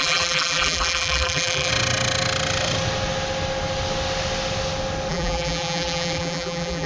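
CNC wood lathe turning a billiard-table leg: a loud hiss of the cutter shaving the spinning wood fades over the first two to three seconds, leaving the machine's steady whine.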